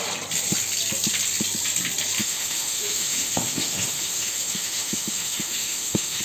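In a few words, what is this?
running water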